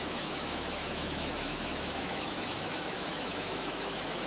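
Floodwater rushing down a street in a fast torrent: a steady, even rush of water noise that holds at one level throughout.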